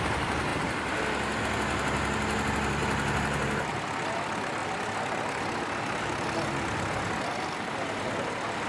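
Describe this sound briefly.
An engine idling steadily.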